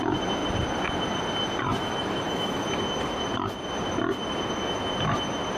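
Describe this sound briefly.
Pig in a concrete pen giving short grunting calls, about nine of them at irregular intervals.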